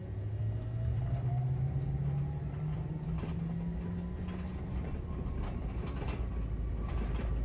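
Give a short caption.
Inside a moving city bus.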